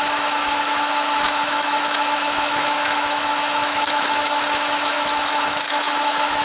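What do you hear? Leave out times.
Black plastic courier bag and its wrapping tape crinkling and tearing as a parcel is ripped open by hand.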